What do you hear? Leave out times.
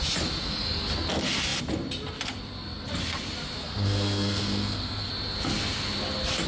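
Automatic resistance chain-welding machine cycling.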